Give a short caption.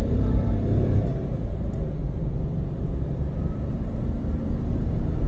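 Steady road and engine rumble inside a car driving at speed on a highway.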